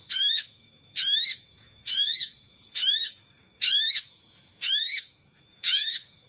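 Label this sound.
sunbird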